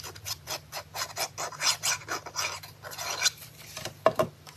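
Cardstock being handled and rubbed: irregular scratchy, rasping strokes several times a second, with a sharper tap near the end.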